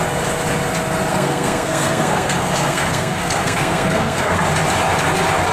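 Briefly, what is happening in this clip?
JCB backhoe loader's diesel engine running with a steady whine as the backhoe arm lifts and swings a heavy steel bucket hung from a chain. Several metal clanks and scrapes from the bucket and chain.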